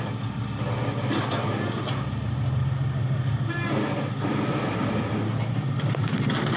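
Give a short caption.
Rock crawler buggy's engine running at low speed, revving up in short bursts as the buggy crawls down a steep rock ledge.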